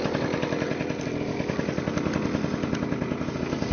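Yamaha Passol 50 cc two-stroke moped engine idling steadily just after being started, a rapid, even putter.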